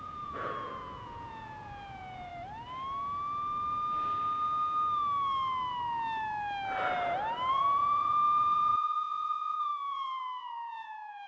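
Police siren wailing: each wail climbs quickly, holds its pitch, then falls slowly, repeating about every four and a half seconds. It grows louder toward the middle and fades near the end.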